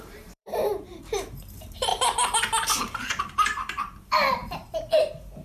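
A baby laughing in several separate peals.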